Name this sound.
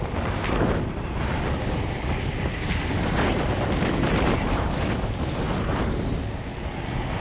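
wind noise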